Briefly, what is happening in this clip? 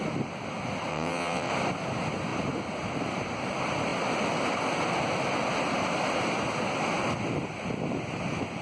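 The Rhine Falls, a large waterfall, pouring over its rocks.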